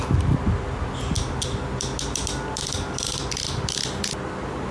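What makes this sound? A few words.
bicycle hub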